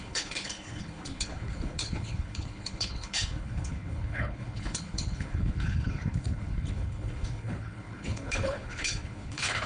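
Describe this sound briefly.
Spoons clinking and scraping against plates and bowls while people eat, many short irregular clicks over a steady low background rumble.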